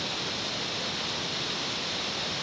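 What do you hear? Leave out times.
Steady rush of white water from a woodland waterfall, a dense hiss.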